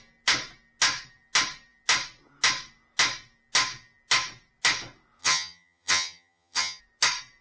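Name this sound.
hammer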